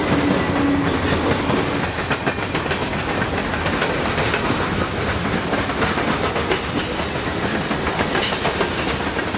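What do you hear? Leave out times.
Pan Am Railways freight train rolling by, its wheels clattering steadily over the rail joints beneath a low diesel rumble.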